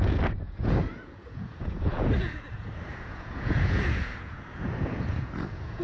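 Wind buffeting the microphone of a camera mounted on a swinging Slingshot ride capsule, a low rumble that surges in uneven gusts.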